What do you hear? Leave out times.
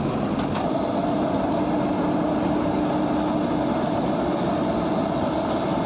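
John Deere W70 combine harvester, with its 100 hp engine, running under load while cutting and threshing rice.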